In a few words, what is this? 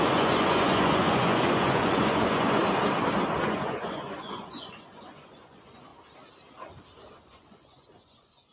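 birds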